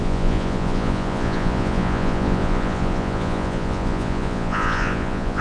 dale, Piramida, Slovenia - winds
winds above and around
Vzhodna Slovenija, Slovenija, March 2013